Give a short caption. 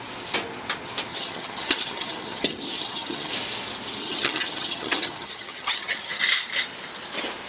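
Kitchen food-preparation sounds.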